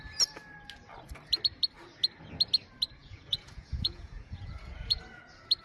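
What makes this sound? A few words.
goldfinch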